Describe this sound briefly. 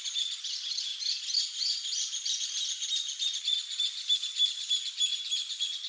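Wild birds chirping and calling.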